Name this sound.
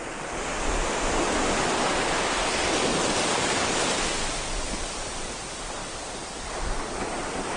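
ocean surf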